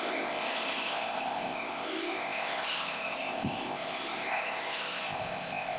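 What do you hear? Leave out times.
Hart stick vacuum running on carpet: a steady motor hum with a higher whine that wavers up and down as the head is pushed back and forth, and a few dull thumps.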